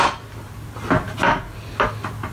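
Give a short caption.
Small metal parts of a laminate floor cutter clicking and clinking as bolts are turned with an Allen key.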